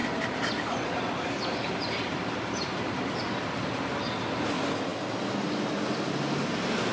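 Steady loud rumble of nearby road traffic, growing a little louder in the second half, with a few faint high chirps in the first few seconds.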